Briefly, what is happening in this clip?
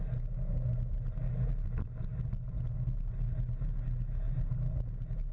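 Mountain bike rolling steadily along a gravel path, the tyre and frame vibration coming through the camera as a loud, continuous low rumble.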